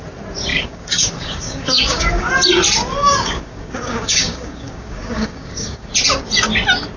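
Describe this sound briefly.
Caged pair of rose-ringed parakeets giving short, sharp chirps and squawks on and off.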